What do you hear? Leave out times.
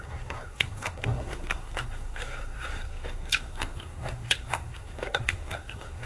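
A person chewing and eating noodle soup, with many scattered sharp wet mouth clicks and smacks, over a steady low hum.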